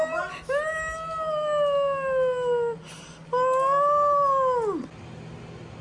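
A small white dog whining in long, drawn-out cries: one trailing off at the start, another of about two seconds that slowly falls in pitch, and a last one that drops away sharply about four and a half seconds in.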